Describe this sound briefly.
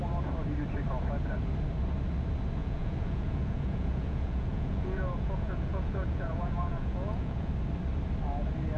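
Steady low rumble of airflow and engines in a jet airliner's cockpit on final approach, with faint voices coming and going over it.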